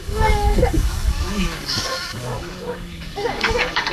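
Sheep and goats of a flock bleating as they come along a path, with people's voices mixed in.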